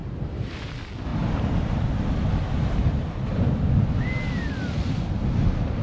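Ocean swell surging and breaking against rock ledges and sloshing through the gaps, with wind buffeting the microphone. The surge swells up about a second in. A short falling whistle is heard near the middle.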